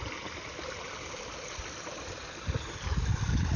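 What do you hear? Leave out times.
Small creek flowing and trickling steadily over snags and shallows.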